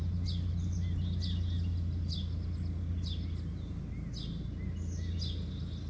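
Truck engine idling with a steady low hum. A bird chirps over it about once a second, each chirp a quick falling note.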